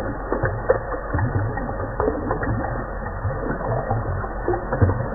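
Water drops falling from a bathtub overflow into the bathwater, heard as irregular dull plinks and ticks, several a second. The sound is slowed down and lowered in pitch, as slow-motion playback leaves it.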